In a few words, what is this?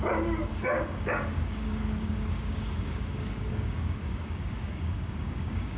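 dog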